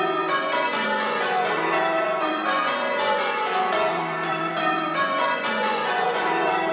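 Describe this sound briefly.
A ring of ten church bells, cast by Taylors of Loughborough in 1948, rung full-circle by hand: strokes follow one another quickly in repeated runs falling in pitch.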